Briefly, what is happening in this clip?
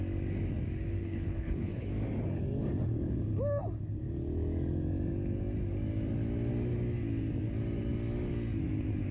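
Dirt bike engine ridden hard on a rough wooded trail, its revs rising and falling over and over as the throttle is worked.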